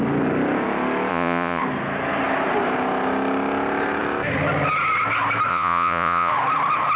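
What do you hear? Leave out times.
A car accelerating hard.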